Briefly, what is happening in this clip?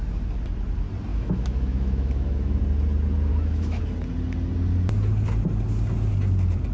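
1989 Eagle bus conversion's engine running under way with road noise in the cab: a steady low drone.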